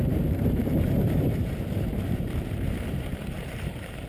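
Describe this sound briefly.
Wind buffeting the microphone of a helmet-mounted GoPro HD HERO2, together with skis running on groomed snow, as a skier glides downhill and slows.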